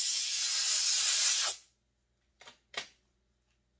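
Compressed-air blowgun hissing in one steady blast for about two seconds, blowing grit out of a chainsaw clutch drum after cleaning, then cutting off abruptly. Two short clicks follow about a second later.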